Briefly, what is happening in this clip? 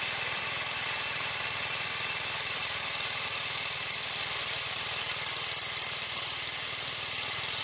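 Electric core cutting machine running steadily, its core barrel boring into a concrete block as the operator presses the feed handle down: a continuous motor drone with the grinding of the cut.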